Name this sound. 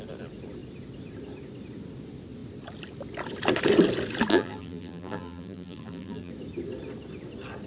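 fish splash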